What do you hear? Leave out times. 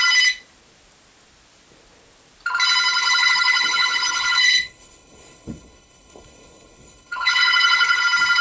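Rotary-dial telephone ringing.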